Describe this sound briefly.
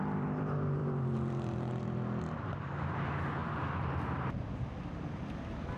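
A motor vehicle passing.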